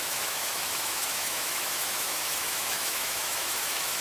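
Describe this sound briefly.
Steady, even hiss like falling rain, unchanging in level.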